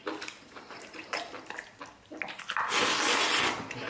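Someone eating noisily from a bowl: small wet chewing clicks, then, about three seconds in, a loud slurp lasting nearly a second as saucy food is sucked in.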